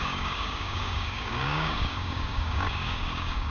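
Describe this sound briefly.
Motocross bike engine revving hard and easing off again and again as it is ridden round the track.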